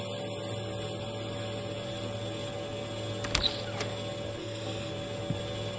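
A steady electrical hum made of several fixed tones, with two faint clicks about halfway through.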